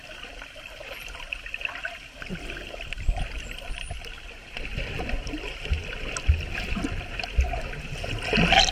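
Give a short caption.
Muffled underwater sound picked up by an action camera held below the sea surface: a steady hiss with water gurgling, swelling at times and broken by scattered knocks.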